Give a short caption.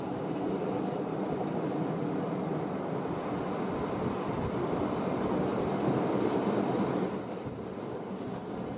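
Rhaetian Railway electric train running down a steep, curving mountain line, its wheels rumbling on the rails.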